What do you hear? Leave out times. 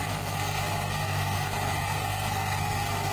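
Diesel engines of two Hattat tractors running steadily under load while pulling tillage implements through the soil.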